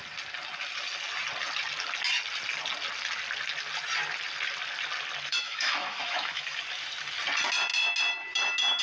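Kofta curry gravy sizzling steadily in a metal kadhai on a gas burner as fried kofta balls are dropped in, with a few soft knocks. Near the end a metal spatula clinks and scrapes sharply against the pan, ringing.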